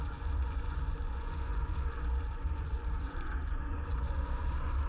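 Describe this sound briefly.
Wind buffeting hard on the microphone of a hang glider in flight, a steady low rumble.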